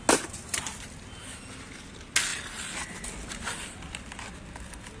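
Two sharp knocks about two seconds apart, the first the loudest, with lighter clicks and rustles between them, as objects are handled close to the microphone.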